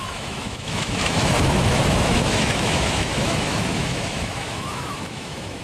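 Tsunami water surging and breaking, heard as a steady rushing noise of water that swells about a second in and then slowly eases off.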